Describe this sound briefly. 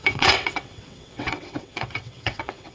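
Handling noise from cylindrical lithium cells and a plastic power-tool battery housing being fitted together by hand: scattered light clicks and taps.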